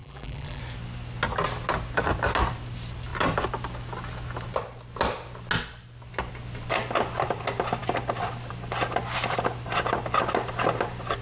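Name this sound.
power drill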